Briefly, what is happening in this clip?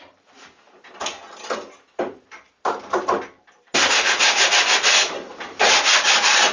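Sandpaper rubbed by hand over a wooden saw handle.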